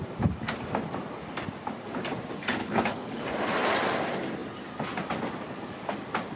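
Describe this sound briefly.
Wooden sliding storm shutters (amado) of a traditional Japanese house being rolled closed along their wooden track.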